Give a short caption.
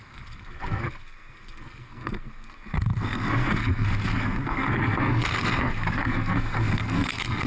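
Water rushing and spraying against a kitesurf board under a board-mounted camera, with wind buffeting the microphone: a loud, steady rush.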